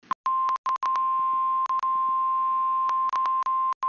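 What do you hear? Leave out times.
Emergency weather alert tone: the single steady 1050 Hz weather-radio warning alarm that comes ahead of a tornado warning broadcast.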